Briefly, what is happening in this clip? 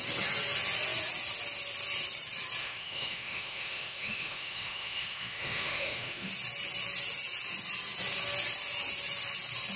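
Steady machinery noise in a sheet-metal fabrication shop.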